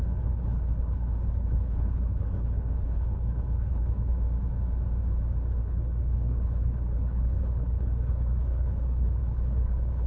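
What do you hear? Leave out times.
Volvo VNL semi truck driving on the highway, heard from inside the cab: a steady low engine drone with road noise and a faint steady whine.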